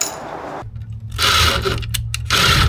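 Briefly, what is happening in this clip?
Cordless drill driving a hole saw through a thin sheet-metal plate, a harsh, high scraping whine that comes in several long runs broken by short pauses.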